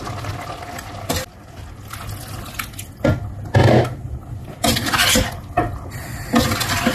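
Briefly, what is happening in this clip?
Metal ladle knocking and scraping against a stainless steel pot while stirring vegetables, a dozen or so sharp clanks at irregular intervals.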